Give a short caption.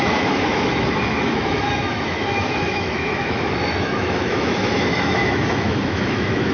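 Norfolk Southern double-stack intermodal freight train's well cars rolling past: a steady loud rumble of steel wheels on rail, with short high squeals coming and going.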